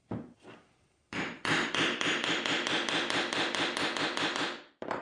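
Claw hammer rapidly striking a steel hollow punch, about six blows a second for some three and a half seconds, to cut the 9/16-inch outer edge of a gasket from sheet on a wooden board. A couple of single taps come before the run and a couple after it.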